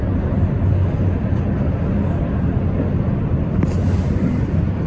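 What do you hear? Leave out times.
Otis glass scenic elevator car travelling downward: a steady low rumble and hum from the moving car.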